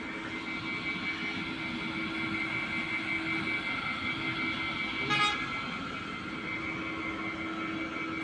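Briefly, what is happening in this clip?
A steady mechanical hum and whine made of several held tones, one of them pulsing slightly.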